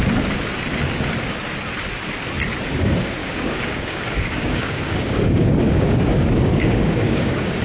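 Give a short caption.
Steady rain with rolling thunder.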